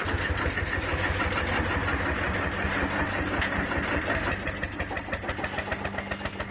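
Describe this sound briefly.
Pampa tractor's single-cylinder two-stroke hot-bulb engine running, a steady, even beat of exhaust pulses as the tractor drives.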